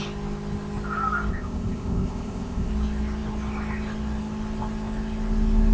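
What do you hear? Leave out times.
Steady electrical hum on the audio line.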